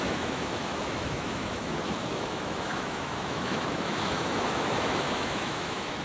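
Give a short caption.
Atlantic Ocean surf breaking and washing up a beach in slow swells.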